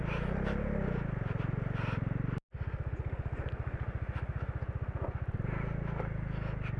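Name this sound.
motorcycle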